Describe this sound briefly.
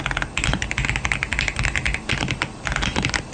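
Royal Kludge R75 mechanical keyboard with lubed RK Brown tactile switches being typed on fast: a dense, steady run of keystroke clacks, broken now and then by short pauses.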